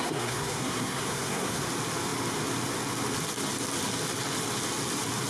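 Diced onion, bell pepper and celery sizzling steadily as they sauté in an Instant Pot's stainless steel inner pot.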